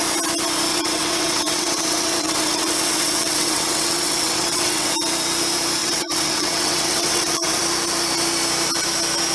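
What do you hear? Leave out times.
Wood-Mizer LT40 Hydraulic portable bandsaw mill running, its band blade sawing steadily along a log in one continuous cut.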